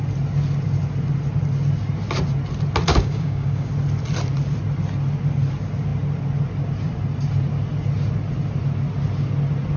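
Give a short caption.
Steady low machine hum.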